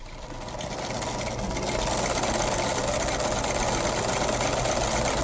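Rapid, continuous mechanical clattering of a telegraph stock ticker printing, growing louder over the first couple of seconds and then holding steady.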